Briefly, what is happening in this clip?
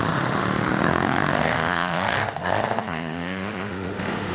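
Motocross dirt bike engines racing on a snow track, several machines at once. They rev up and drop back over and over through corners and gear changes, with the pitch rising and falling as bikes pass.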